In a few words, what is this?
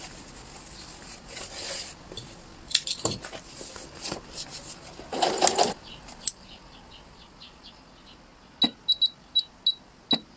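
sewing machine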